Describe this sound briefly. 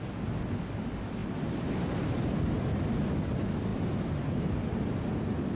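Ocean surf.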